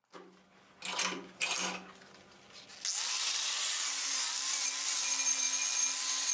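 Two sharp knocks, then an electric power tool in a metalworking shop cuts in suddenly about halfway through and runs steadily with a high whine over a loud rushing noise.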